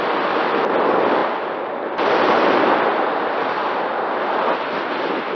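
Rushing airflow buffeting the microphone of an onboard camera on a radio-controlled model plane in flight, a rough, uneven noise that jumps louder about two seconds in.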